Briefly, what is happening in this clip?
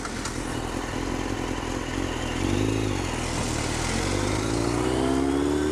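Suzuki GSX-R 1000 sport bike's inline-four engine under way, heard over wind rush on the rider's camera.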